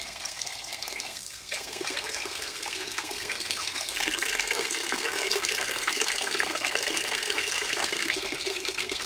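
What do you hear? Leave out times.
A thin stream of water pouring and splashing steadily into a clay basin.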